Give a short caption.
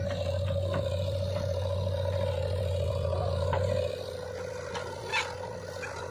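JCB 3DX backhoe loader's diesel engine working as its bucket tips red soil into a tractor trolley.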